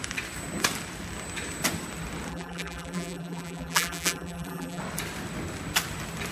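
Horizontal flow-pack wrapping machine running with a steady hum, broken by sharp clacks every second or two as it wraps and seals fruit-slice snack packs.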